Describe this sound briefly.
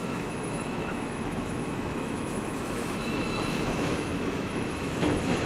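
R142 subway car running through a tunnel, heard from inside the car.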